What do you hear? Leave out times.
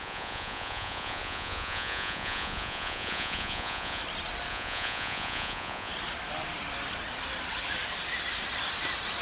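Several 1/8-scale electric off-road RC buggies racing on a dirt track, their brushless motors whining and rising and falling in pitch as they speed up and slow down.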